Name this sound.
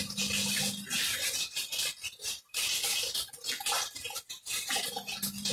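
paper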